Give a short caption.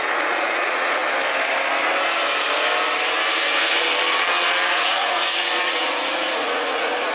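Several MotoGP racing motorcycles at high revs, their engine notes overlapping as they pass, with pitches climbing gently as they accelerate out of a corner.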